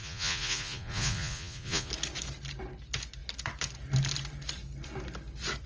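Silicone mold being peeled back off a cured epoxy resin casting, with gloved hands pressing and pulling it: a string of small, irregular crackles and ticks as the silicone pulls free.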